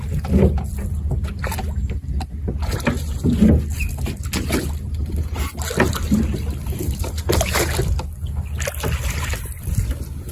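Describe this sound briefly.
Small wooden sailing dory, a Chesapeake Light Craft Guider, moving under a single oar worked over the stern: water lapping and splashing at the hull, with occasional knocks.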